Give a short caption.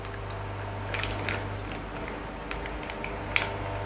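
Light kitchen handling sounds: a sauce sachet being squeezed.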